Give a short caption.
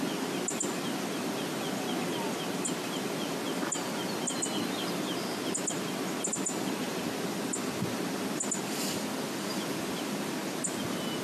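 Steady rush of a shallow, riffled river flowing.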